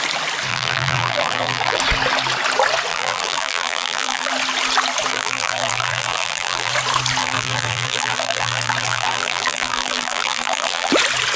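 Small creek water trickling and gurgling, with many small splashy clicks. A faint steady low hum underneath cuts off abruptly near the end.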